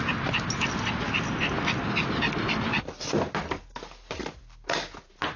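A dog panting quickly as it runs, with a steady rush of movement noise underneath. About two and a half seconds in this cuts off abruptly and gives way to hands handling a cardboard GoPro Light Mod box on a wooden table: short taps, scrapes and slides of cardboard.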